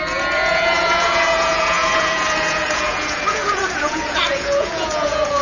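Several voices at once, holding long, overlapping notes that glide up and down in pitch.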